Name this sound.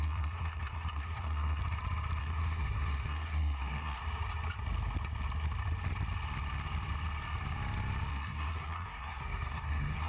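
motorcycle engine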